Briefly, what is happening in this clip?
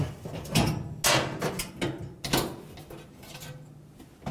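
Scattered metal clicks and knocks as the gas oven's burner tube and its mounting screw are handled and worked loose with fingers and a screwdriver.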